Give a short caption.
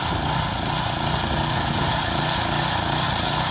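Chore Master tiller's small gas engine running steadily while its tines churn the soil, growing louder as the machine comes closer.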